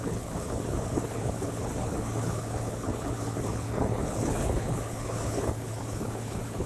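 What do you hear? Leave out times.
Outboard motor running steadily at speed, with wind buffeting the microphone and the rush of the boat's wake.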